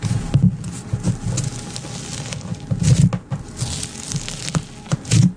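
Fingers pulling, pressing and poking a red-and-white textured slime in a plastic tub: an irregular run of crackly squishes and pops, loudest about two and a half seconds in and again near the end.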